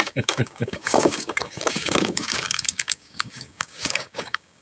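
Handling noise close to the microphone: irregular rustles, scrapes and clicks of a hand moving against the phone. One sharp click comes a little before four seconds in.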